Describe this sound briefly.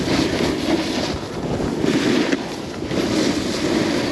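Wind rushing over the microphone during a fast descent on a piste, with edges carving and scraping on packed snow.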